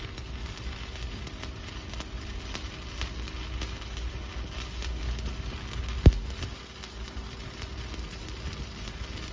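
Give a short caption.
Stick (SMAW) welding arc from a 7018 electrode running a vertical-up stringer bead on a 1-inch steel test plate: a steady crackling sizzle.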